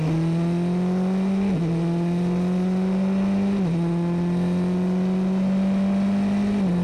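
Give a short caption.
Onboard sound of a single-seater race car's engine under hard acceleration.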